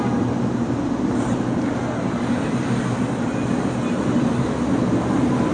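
Steady low hum and hiss of room noise, with a short pitched sound at the very start.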